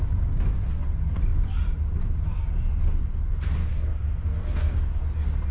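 Steady low engine and road rumble of a moving bus, heard from on board, with a few short rattles about three and a half and four and a half seconds in.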